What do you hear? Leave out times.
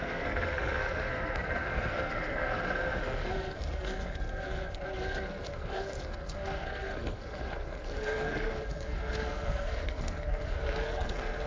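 Electric motor and gear drivetrain of a 1/10-scale Boom Racing BRX02 RC crawler whining steadily as it drives.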